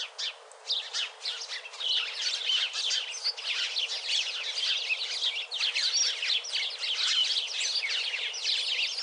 Sound effects > Animals
birds sparrows 2
Sparrow bird singing
nature, birds, nuthatch